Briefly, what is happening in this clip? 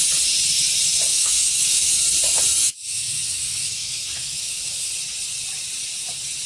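Steady high hiss of an insect chorus, such as cicadas.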